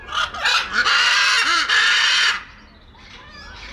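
Macaw parrot squawking: two short harsh cries about half a second in, then one long, loud, raspy screech of about a second and a half that cuts off sharply, followed by quieter chatter.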